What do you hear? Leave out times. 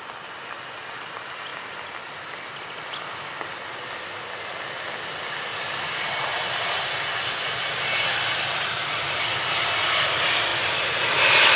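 Twin-engine Boeing 757 jet airliner landing on a wet runway.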